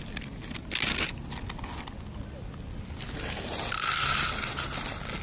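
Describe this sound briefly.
Plastic zip bag of dry cat kibble crinkling, with a few sharp clicks and rattles.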